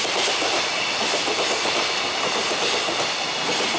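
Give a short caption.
Container flatcars of a departing freight train rolling past, their wheels clacking over rail joints in a steady rhythm.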